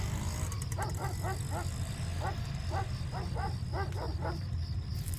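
A dog barking in several quick runs of short barks, over a steady low rumble of night ambience.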